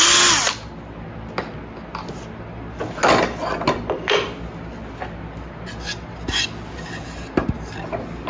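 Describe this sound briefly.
Cordless drill boring a pilot hole into a wooden block in two short runs.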